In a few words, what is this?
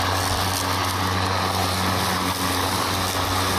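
lawn mower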